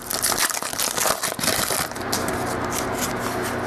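A foil trading-card pack crinkling and being torn open by hand, with a dense run of sharp crackles for about two seconds, then quieter handling of the cards with a few light ticks.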